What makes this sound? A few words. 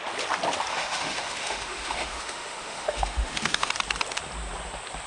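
creek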